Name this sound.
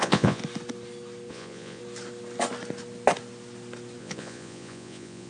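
clicks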